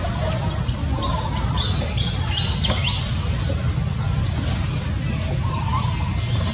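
Outdoor insect drone, steady and high, over a low steady rumble, with a run of about five short high chirps from a bird between about a half and two and a half seconds in.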